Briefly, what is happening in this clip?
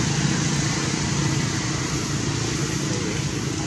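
Steady low rumble of a running engine, like nearby vehicle traffic or an idling motor.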